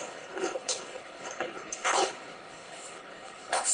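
A few sharp clicks and knocks of a USB-C cable plug and small gadgets being handled on a desk, the loudest about two seconds in.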